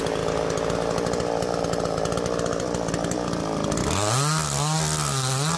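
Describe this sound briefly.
Battery-powered chainsaw cutting through a dead tree trunk near its base. The motor's whine sags lower under load in the cut.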